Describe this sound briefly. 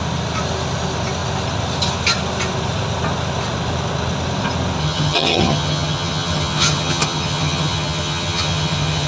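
Heavy diesel machinery running.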